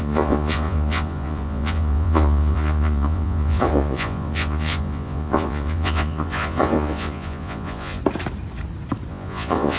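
Tennis rally on a hard court: the near player's racket strikes the ball four times, about three seconds apart, each a sharp pop and the loudest sound. Fainter hits from the far player fall in between, along with light footsteps on the court.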